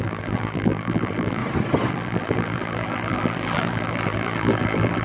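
Strong wind buffeting the microphone of a moving motorcycle: an uneven low rumble over the running engine and road noise.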